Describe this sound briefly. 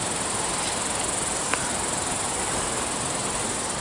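Crickets chirring steadily in a high, continuous band.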